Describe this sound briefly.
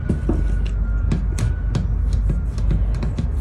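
Fingertips rubbing silicone grease along a laser printer's fuser assembly.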